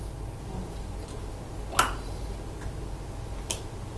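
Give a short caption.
Room tone: a steady low hum with a few sharp clicks.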